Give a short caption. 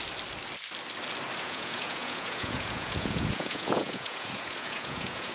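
Steady rain falling, an even hiss of countless drops.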